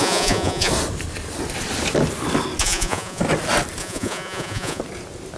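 Hand ratchet with a T40 socket working a bolt loose: scattered clicks and knocks of the tool, with a quick run of ratchet clicks about halfway through.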